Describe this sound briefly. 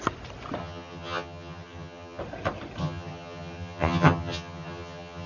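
Scattered sharp clicks and knocks from handling, a dozen or so spread irregularly.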